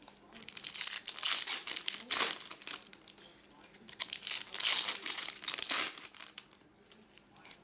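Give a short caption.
Foil trading-card packs (2023 Topps Chrome Platinum) crinkling and tearing as they are ripped open and handled.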